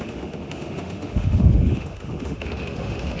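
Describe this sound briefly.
Suitcase wheels rolling over pavement, a steady low rumble.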